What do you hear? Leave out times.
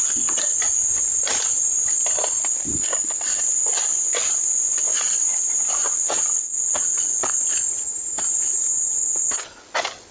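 Steady, loud, high-pitched insect buzz, such as a cicada or cricket chorus in a bamboo grove.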